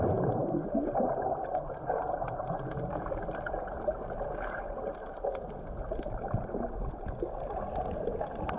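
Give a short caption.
Muffled underwater ambience picked up by a camera under water.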